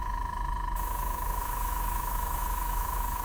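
Badger Sotar airbrush spraying, an even high hiss of air that starts about half a second in and keeps on, over a steady high-pitched tone.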